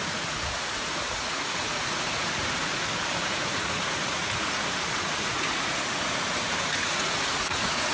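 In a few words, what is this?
rushing noise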